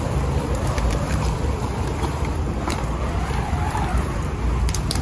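Large open fire of burning debris, with scattered crackles and pops over a steady low rumble.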